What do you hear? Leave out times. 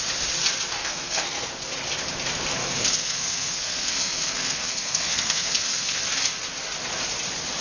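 Vacuum truck's suction hose pulling debris out of an excavated vault: a steady rushing hiss with a dense crackle of material passing through the rigid pipe.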